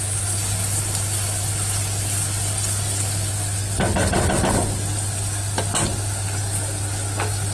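Grated onion, beef fat and minced garlic frying in corn oil in a pot with a steady sizzle while a spatula stirs them. A quick run of spatula knocks against the pot comes about four seconds in, then one sharper knock a moment later.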